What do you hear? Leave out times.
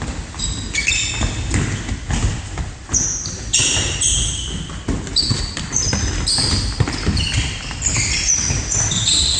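Indoor football in a sports hall.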